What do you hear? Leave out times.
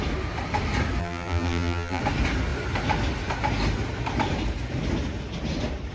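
Hamburg U-Bahn DT5 trains accelerating past.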